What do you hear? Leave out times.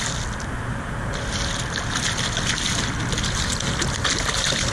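Wind buffeting the microphone on a kayak out on open water, with water lapping and splashing against the hull in uneven patches.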